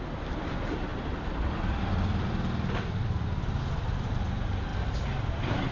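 Steady rumble of street traffic, with a few light knife strokes on a wooden cutting board in the second half.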